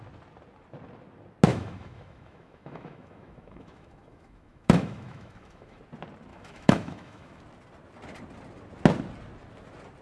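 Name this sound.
fireworks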